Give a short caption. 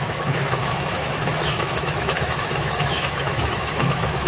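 Batter-coated banana fritters (pazham pori) deep-frying in a pan of hot oil: a steady sizzle with small scattered crackles, over a low steady hum.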